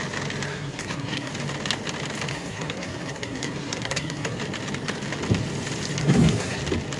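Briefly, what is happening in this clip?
Steady rain pattering on a vehicle's roof and windshield, heard from inside the car as many small drop ticks.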